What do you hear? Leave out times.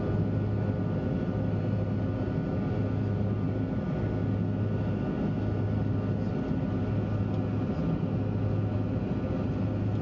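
Cabin drone of a Canadair Regional Jet's twin rear-mounted turbofan engines running steadily, heard from inside the passenger cabin.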